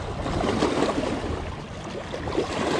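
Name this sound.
waves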